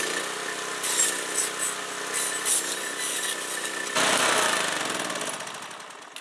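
DR walk-behind trimmer with a 12-inch Beaver Blade chainsaw disc, its engine running at full speed, with sharp knocks as the spinning blade chews into privet stems. About three and a half seconds in, the engine is shut off, and the engine and blade spin down, falling in pitch and fading out over about three seconds.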